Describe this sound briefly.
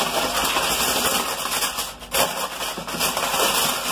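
Aluminium foil crinkling and crackling as hands fold and crimp it tightly into a packet around ribs. It is a dense run of small crackles.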